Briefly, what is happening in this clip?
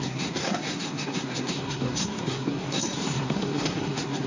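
Isuzu NPR 4WD truck driving down a rough dirt track: a steady engine drone, with frequent sharp clicks and rattles throughout.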